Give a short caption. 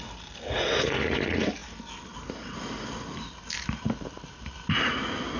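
Close-miked wet mouth and drinking sounds of carbonated cherry cola: sips and swallows with short fizzy hisses.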